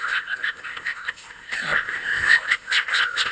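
A few people laughing and snickering in short bursts.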